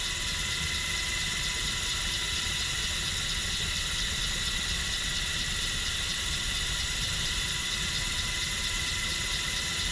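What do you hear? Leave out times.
Inside the cabin of an MH-60 Jayhawk helicopter in steady flight with the door open: the loud, even rumble of the rotors and twin turbine engines, with a steady high whine over it.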